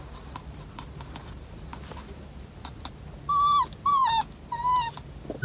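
Small dog whining anxiously: three drawn-out whimpers that drop in pitch, then quicker short whines about two a second. Near the end a loud steady low hum starts under the whining.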